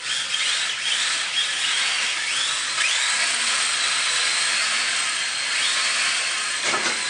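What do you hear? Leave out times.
Tamiya TT-01E RC touring cars' 20-turn brushed electric motors whining, the pitch rising and falling again and again as the throttle is worked during drifting, over a steady hiss of tyres sliding on a concrete floor.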